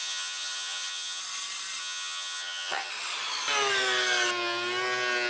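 Hitachi circular saw cutting through a pine board. About two and a half seconds in, a DeWalt thickness planer takes over, running with a steady whine.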